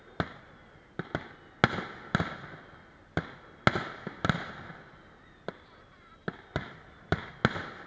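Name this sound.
fireworks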